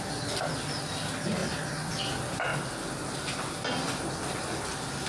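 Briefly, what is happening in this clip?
Wooden spatula knocking and scraping against a stainless steel pan while stirring shrimp, a few sharp, irregularly spaced knocks over a faint steady background.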